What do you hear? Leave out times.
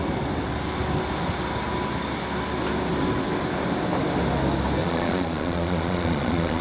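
Diesel engine and hydraulics of a 1999 Cat M315 wheeled excavator running steadily at working revs while the boom and bucket are worked.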